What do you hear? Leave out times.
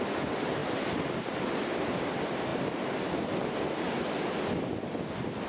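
Ocean surf breaking and washing up the sand at the water's edge: a continuous rush of foaming water that eases briefly a couple of times between waves.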